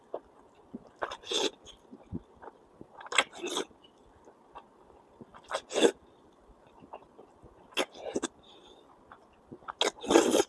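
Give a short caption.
A person slurping chilli-coated noodles close to the microphone.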